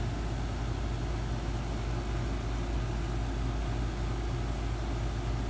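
Carrier rooftop air-conditioning unit running: the compressor and condenser fan make a steady, even drone with a low hum.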